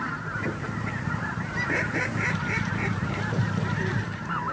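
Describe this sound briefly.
A large flock of geese in flight calling, many honks overlapping into a continuous clamor.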